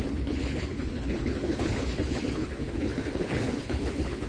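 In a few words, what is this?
freight train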